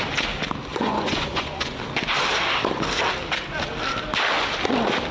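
Tennis rally on a clay court: a string of sharp hits as rackets strike the ball and the ball bounces on the clay.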